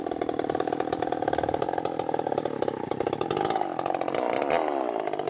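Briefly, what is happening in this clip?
Two-stroke chainsaw cutting through the base of a sengon laut trunk.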